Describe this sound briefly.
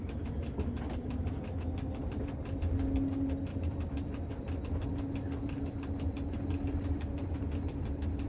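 Electric cogwheel railcar of the Pilatus rack railway running along the track, heard from its cab: a steady low rumble with a held motor-and-gear whine and a fast, continuous clatter from the cog gearing on the rack.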